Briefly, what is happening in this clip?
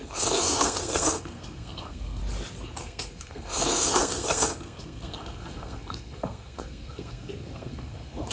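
Instant noodles being slurped and eaten.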